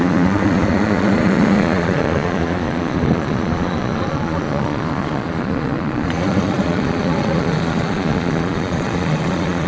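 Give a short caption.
Street traffic: cars driving past.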